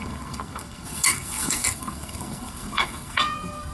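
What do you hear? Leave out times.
Metal cooking pot and its lid being handled on a wood-burning cookstove top: several sharp clinks, one left ringing briefly.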